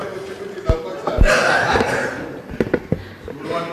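A handful of sharp knocks close to the Speaker's desk microphone, the loudest about one and a half seconds in and a quick cluster of three near the end, over low talk and chuckling.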